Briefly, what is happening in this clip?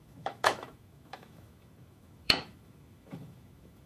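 Hard plastic clicks and knocks of clear acrylic stamp blocks being picked up, handled and set down on the craft table.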